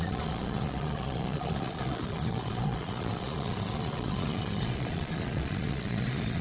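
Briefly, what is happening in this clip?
Long-tail boat's engine running steadily underway.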